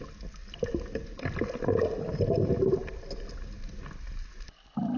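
Underwater sound: gurgling bubbles with irregular clicks and knocks, busiest about two to three seconds in, as a freediver handles a speared red snapper on the spear shaft. Near the end the sound drops away suddenly and a brief low rising tone follows.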